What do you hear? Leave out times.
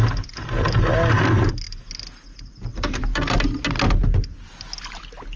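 Canoe being paddled.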